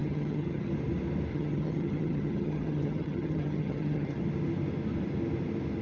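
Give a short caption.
Boeing 737-800's CFM56-7B turbofan engines running at taxi power, heard inside the cabin over the wing: a steady hum and hiss as the jet taxis onto the runway.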